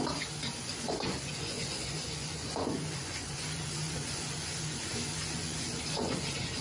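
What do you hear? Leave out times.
Fried rice sizzling in a wok over a gas burner, while a metal wok ladle stirs and tosses it, knocking and scraping against the wok in sharp irregular clacks.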